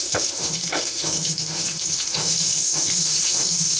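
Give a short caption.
Round eggplant slices coated in wet spice paste sizzling in hot oil in a frying pan, with a steady hiss and scattered small pops.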